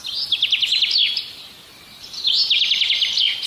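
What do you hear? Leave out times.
A songbird singing.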